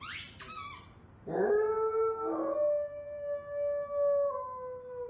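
Golden retriever howling: one long howl of about four seconds that rises at the start, steps up in pitch midway and falls away at the end. A few brief high squeaks come before it.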